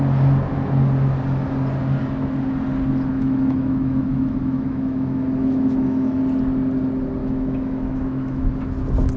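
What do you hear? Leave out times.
Boat's electric trolling motor running with a steady hum that shifts in pitch now and then as the boat creeps along.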